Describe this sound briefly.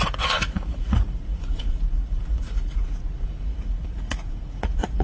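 Handling of a plastic clamp meter as it is taken apart.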